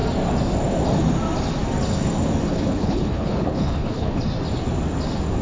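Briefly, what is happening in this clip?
Residential street ambience: a steady low rumble of distant traffic.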